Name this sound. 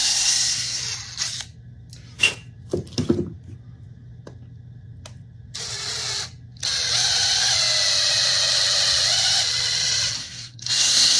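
cordless drill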